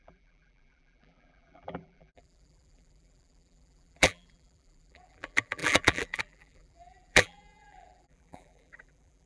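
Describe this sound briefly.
Airsoft guns firing.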